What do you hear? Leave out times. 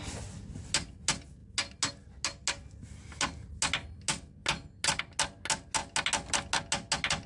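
Ratchet wrench clicking in quick runs with short pauses, as its socket works the nuts of a connecting-rod cap on a VW Golf 2 engine that has spun a rod bearing.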